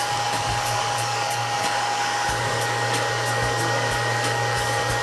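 Fan of a carbon/HEPA air scrubber running steadily, drawing air through its carbon pellet bed and HEPA filter: an even rush of air with a constant high whine and a low hum. A few faint bumps come from the housing being handled.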